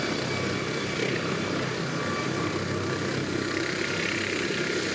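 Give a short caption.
MD 902 Explorer helicopter lifting off and climbing away: its twin turbines give a steady high whine over the noise of the rotor.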